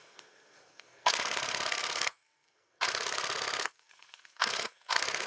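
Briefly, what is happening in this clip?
Airsoft gun firing full-auto, four loud bursts of very rapid, even clicks.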